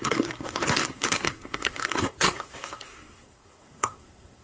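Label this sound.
rustling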